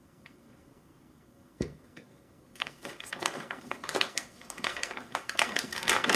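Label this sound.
plastic bag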